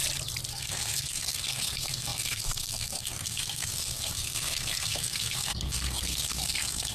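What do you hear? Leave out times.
Water splashing and pouring as river mussel shells are rinsed by hand, with birds chirping.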